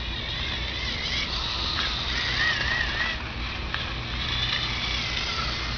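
Lego Power Functions electric motor and plastic gears of a small buggy whining steadily as it drives, the whine wavering in pitch about two and a half seconds in.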